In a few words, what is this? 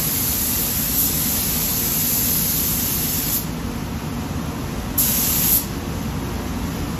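spray gun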